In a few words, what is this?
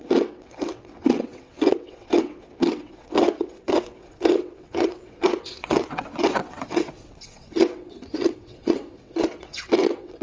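ice chewing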